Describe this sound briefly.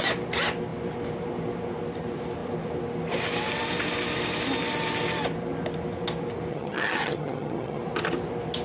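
Cordless drill motor whirring steadily.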